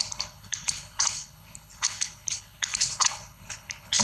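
Baby macaque biting and chewing a piece of green fruit: a string of short, irregular crunching clicks, with the loudest cluster about three seconds in.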